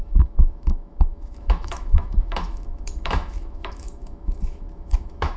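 Kitchen scissors cutting through tough, semi-dried conger eel: a series of sharp snips and clicks with dull knocks in between.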